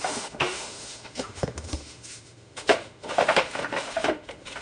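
Handling clatter from a new electric indoor grill being unpacked: irregular light clicks and knocks of its metal heating element and parts, with some plastic-wrap rustling.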